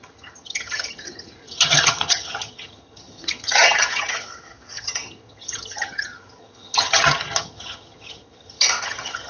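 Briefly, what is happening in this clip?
Raw potato slices and water being handled between a steel pot and another container: wet splashing and dripping with clinks of the pot.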